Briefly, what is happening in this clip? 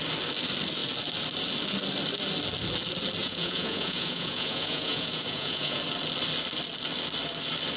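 Electric arc welding in progress: a steady, unbroken hiss from the arc.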